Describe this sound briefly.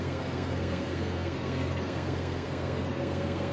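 Steady drone of boat engines underway, with low hum lines under an even rushing hiss of wind and water.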